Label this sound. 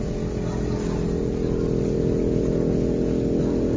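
hum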